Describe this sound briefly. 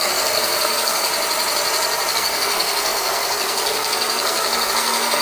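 Electric round-knife cloth cutting machine running steadily as its circular blade cuts through a thick stack of spread fabric layers: a constant motor hum and hiss, its pitch shifting a little now and then.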